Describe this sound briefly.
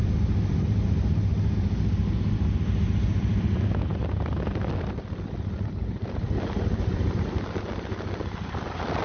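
De Havilland floatplane's engine heard from inside the cockpit, droning steadily through a landing on a river.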